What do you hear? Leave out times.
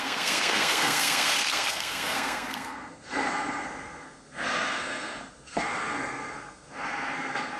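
Heavy, rhythmic human breathing.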